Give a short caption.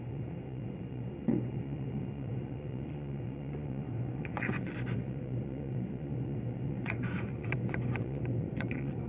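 Steady low electrical hum, with scattered light clicks and taps as test leads and connectors are handled on an electrical trainer board.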